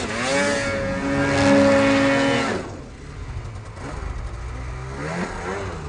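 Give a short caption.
Snowmobile engines.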